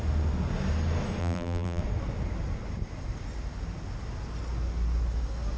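Road traffic noise: car engines running close by in slow traffic, a steady low rumble that swells briefly about half a second in.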